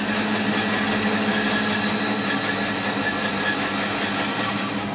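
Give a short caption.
Woodworking bandsaw running steadily as its blade cuts through a wooden block, taking the bottom off a stick blank.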